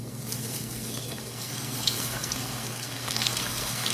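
Floured chicken wings being lowered one by one into hot oil in a stainless steel frying pan: a faint sizzle that builds up, with a few crackles from about two seconds in.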